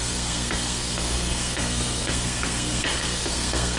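Chalk tapping and scratching on a blackboard as words are written: about eight faint, short clicks at irregular intervals, over a low steady hum.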